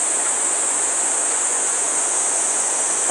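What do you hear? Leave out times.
A steady, high-pitched chorus of insects shrilling without a break, over a soft background hiss with a few faint clicks.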